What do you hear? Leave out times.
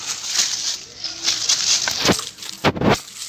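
Gritty crunching and rustling as rock dust is scooped by hand into a cut-down plastic bottle.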